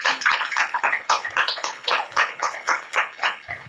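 Applause from a small audience in a small room: many hands clapping irregularly, thinning out near the end.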